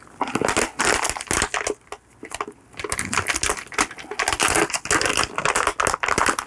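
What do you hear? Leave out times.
Plastic packaging crinkling and rustling in irregular bursts as a bag of red alligator-clip test leads is handled and opened.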